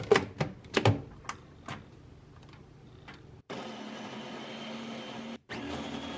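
A few sharp clicks, then the Babymoov Nutribaby+ baby food maker's blender motor starts abruptly with a steady whir, cuts out for an instant and runs again, pulse-blending strawberries into a puree.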